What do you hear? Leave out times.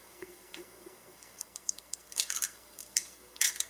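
Raw eggs being cracked open into a bowl: a handful of sharp taps and shell cracks.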